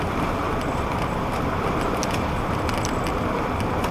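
Steady engine drone and road noise of an old bus cruising on the highway, heard from inside the cab, with a few faint ticks.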